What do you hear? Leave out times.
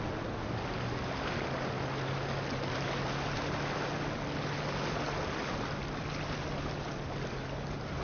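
Wajer 55 motor yacht running on its three Volvo Penta IPS 600 diesels: a steady low engine drone over the rush of wake water and wind.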